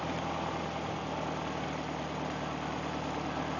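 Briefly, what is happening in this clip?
Four-cylinder Lycoming piston engine of an Embraer Corisco (a Piper Arrow built under licence) turning the propeller, heard inside the cockpit during the pre-takeoff engine check.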